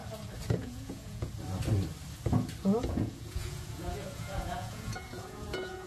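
Hot wok sizzling, with the scrape and clink of a metal spatula, as fried fish and its garlic-and-chilli sauce are tipped out onto a plate. Short knocks and clicks come all through over the steady sizzle.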